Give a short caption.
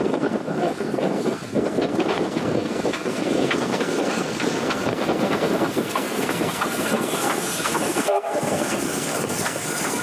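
K class steam locomotive K153 passing close by with a rake of red heritage carriages and a T class diesel at the rear: a loud, steady rush of wheels on rail with clicks over the rail joints.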